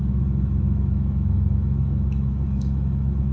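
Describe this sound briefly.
Steady low hum of a room air-conditioning unit running.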